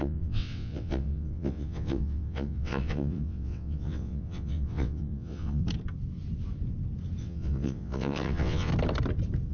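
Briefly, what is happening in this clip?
Small irregular clicks and knocks of fishing tackle being handled on a plastic kayak, over a steady low rumble of wind and water on the microphone.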